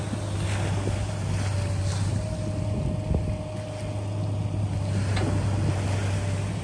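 A motor running steadily with a constant low hum, with wind noise and a few brief knocks.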